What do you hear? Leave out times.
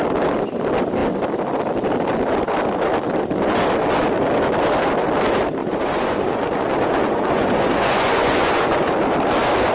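Strong wind buffeting the microphone.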